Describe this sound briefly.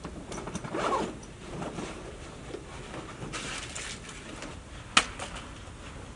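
Soft rustling and a zipper being pulled as a bag is packed up.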